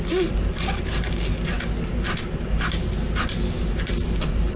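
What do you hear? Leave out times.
Plastic wrap crinkling and tearing as it is pulled, stretched and pressed over a face, in irregular crackles that come and go.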